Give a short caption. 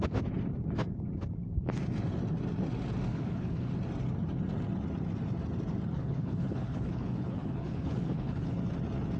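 Motorcycle engine running steadily at cruising speed, with road and wind noise.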